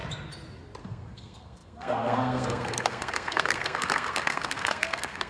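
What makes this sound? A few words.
tennis ball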